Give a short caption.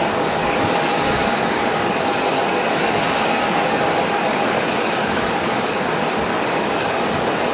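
Airbus A340-300's four CFM56 jet engines at taxi power, a steady rushing hiss with a faint, even whine.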